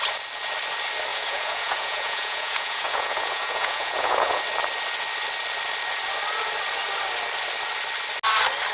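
Near the end a cordless drill starts with a short burst, then runs steadily as it drills into a wooden tool handle. Before that there is only a low background with a few light clicks near the start.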